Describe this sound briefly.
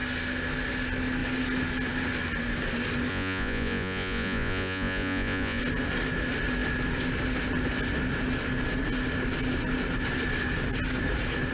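Jet ski engine running at a steady, unchanging pitch at cruising speed, over a constant rush of water and wind noise.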